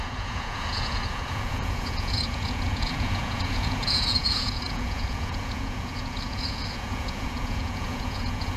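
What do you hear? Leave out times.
Wind noise on the microphone of a paraglider in flight: a steady low rumble of rushing air over a Nervures Rafale wing.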